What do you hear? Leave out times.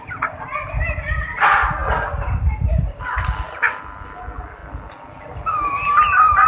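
Young aseel chickens calling and clucking.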